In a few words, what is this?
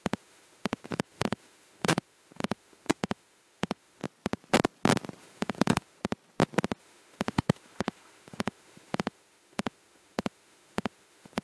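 underwater crackle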